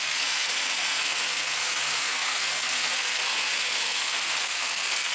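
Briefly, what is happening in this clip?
Homemade aluminium crankshaft-and-connecting-rod machine, driven by an electric motor through a gear transmission, running fast with a steady dense whir and clatter.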